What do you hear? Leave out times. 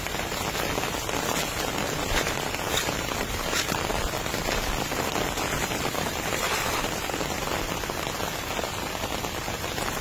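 Steady rain falling on the standing water of a flooded rice paddy and the grass around it: an even hiss with a few slightly sharper drop spatters.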